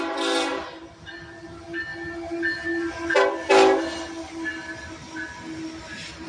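BNSF diesel locomotive horn giving short toots, a pair right at the start and a louder pair a little over three seconds in, as the lead units pass close by with their engines running. The toots are the crew's friendly acknowledgement of the trackside watcher.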